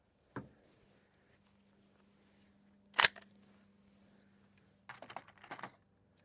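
Metallic clicks and rattles of a gun being handled between shooting strings. One sharp clack comes about three seconds in, and bunches of small rattling clicks follow near the end.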